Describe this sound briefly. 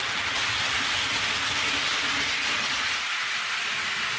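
HO scale model trains running on sectional roadbed track: a steady rolling hiss from the wheels on the rails, with a low motor hum underneath.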